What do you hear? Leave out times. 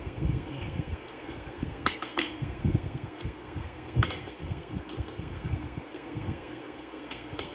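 Metal spoon and fork clinking and scraping against a ceramic plate while eating banana and ice cream.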